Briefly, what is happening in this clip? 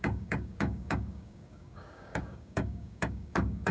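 A mallet taps repeatedly on the handle of a scraper wedged under the edge of a rear differential cover, prying the cover loose.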